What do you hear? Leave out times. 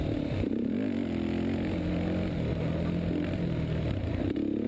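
Yamaha Warrior 350 ATV's single-cylinder four-stroke engine racing under hard throttle, heard from on board: the revs climb and drop back again and again as the throttle is opened and shut.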